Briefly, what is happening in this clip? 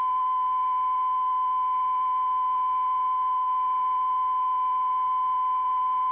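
Broadcast line-up tone: the standard 1 kHz reference tone that accompanies colour bars, one steady, unbroken pitch at a constant level.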